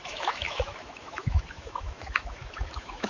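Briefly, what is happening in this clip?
Small lake waves lapping and splashing irregularly close by.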